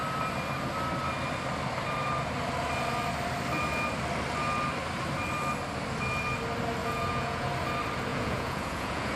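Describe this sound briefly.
Shantui crawler bulldozer's diesel engine running steadily as it pushes soil and rock.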